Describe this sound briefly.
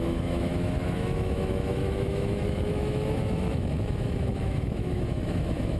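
Onboard sound of a small oval-track race car's engine under way.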